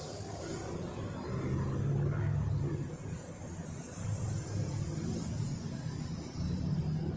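Low, steady rumble of road traffic heard from high above the street, swelling around one and a half seconds in and again near the end.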